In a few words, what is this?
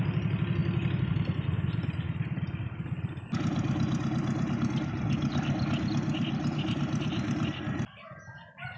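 engine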